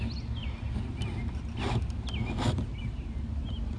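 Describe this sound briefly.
Small birds chirping over and over, with four short scrapes or clicks from a putty knife blade trimming excess putty along a vent flange on metal RV siding. A low steady hum runs underneath.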